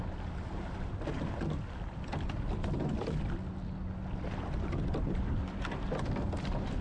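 Eight-oared rowing shell under way at a slow, light stroke: scattered knocks of the oars turning in their oarlocks as they feather and square, over water noise, with wind on the microphone.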